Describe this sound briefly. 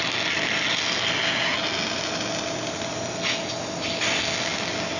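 Steady hum of running endoscopy equipment with a constant whine. Bursts of hissing come and go.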